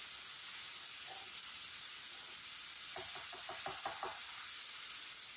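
Masala paste sizzling steadily in a nonstick frying pan as a wooden spatula stirs it. A little past halfway comes a quick run of about seven knocks of the spatula against the pan.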